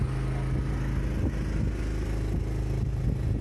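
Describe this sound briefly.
Portable gas generator running steadily under load, a constant low engine hum.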